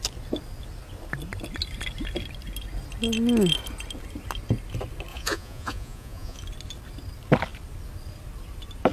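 Mouth sounds of a person chewing shrimp, with soft wet clicks throughout and a short hummed "mm" with falling pitch about three seconds in.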